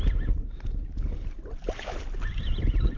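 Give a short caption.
Wind rumbling on the microphone and water lapping against a kayak hull, with a few faint, short whines now and then.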